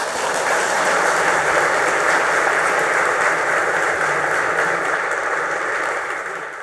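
Audience applauding, a steady mass of clapping that fades away near the end and then cuts to silence.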